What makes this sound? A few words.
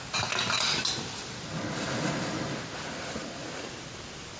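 metal parts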